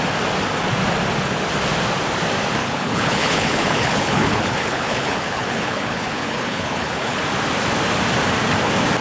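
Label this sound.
ocean surf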